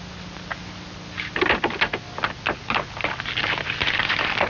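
A run of irregular sharp clicks and knocks, as objects are handled on a desk, starting about one and a half seconds in over a low steady hum.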